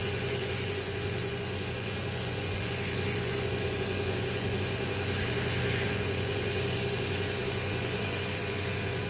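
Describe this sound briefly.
Mini CNC wood lathe spindle running with a steady whine.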